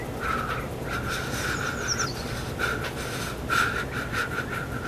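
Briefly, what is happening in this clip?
Birds chirping over a steady low hum.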